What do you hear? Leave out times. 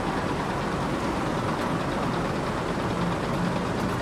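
Daewoo BH115 bus's diesel engine idling steadily, heard at the rear by the exhaust pipe.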